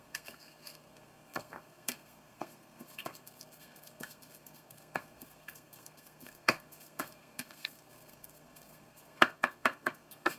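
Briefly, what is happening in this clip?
Kitchen knife chopping and mincing raw sardine with miso and green onion on a wooden cutting board: sharp knocks of the blade on the board in irregular bursts of a few quick strokes, with pauses between.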